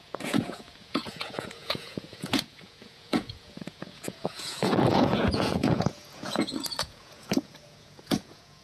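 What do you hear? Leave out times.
Meat cleaver chopping a country chicken into pieces on a wooden chopping block.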